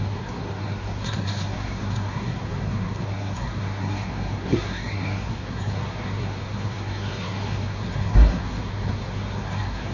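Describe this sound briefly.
Steady low hum and rumble.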